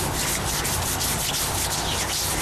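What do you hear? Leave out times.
Bare hand rubbing boiled linseed oil into a wooden walking stick.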